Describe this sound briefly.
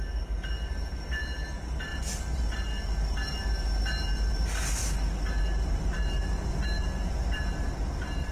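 A train rolling past with a steady heavy rumble of wheels and cars.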